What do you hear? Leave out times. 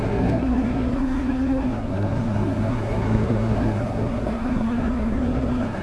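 Yamaha motorcycle engine accelerating.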